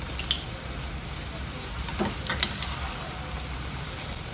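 Potato and buckwheat-flour pakoras frying in hot oil, a steady faint sizzle, with a few light clicks.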